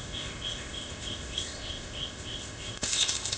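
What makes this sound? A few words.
bird; grill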